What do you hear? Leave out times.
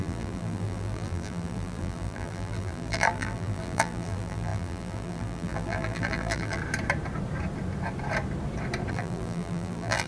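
Scattered light metallic clicks and clinks of drum brake shoes, return springs and hold-down hardware being fitted by hand onto the rear backing plate of a 1981 K5 Blazer.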